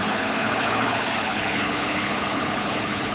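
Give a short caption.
Tidal falls: seawater rushing steadily over rocks as the tide pours through a narrow gap.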